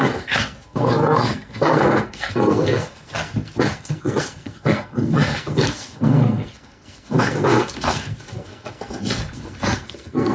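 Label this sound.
dog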